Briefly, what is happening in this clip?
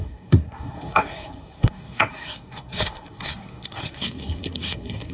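A cleaver chopping onion on a wooden cutting board: irregular sharp knocks of the blade striking the board.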